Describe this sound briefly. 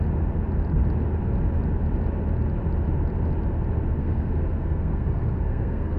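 Steady road noise and engine drone inside the cabin of a moving car, a constant low hum under a broad rush.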